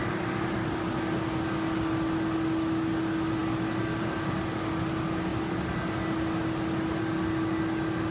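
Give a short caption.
Steady factory machinery hum, with one strong constant humming tone and fainter high whines over an even noise.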